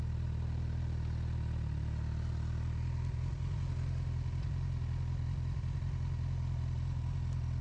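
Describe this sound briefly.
Motorcycle engines.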